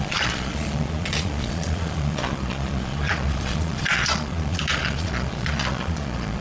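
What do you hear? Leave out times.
Scattered light plastic clicks and taps as the battery tray and hold-down of an RC truck are handled.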